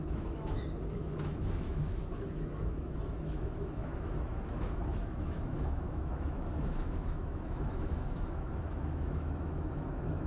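Tram running along its rails, heard from inside the car: a steady low rumble of wheels and running gear.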